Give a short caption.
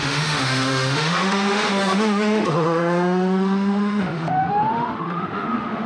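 Rally cars' engines revving hard and falling back through gear changes as they pass, heard in several separate shots with sudden cuts between them.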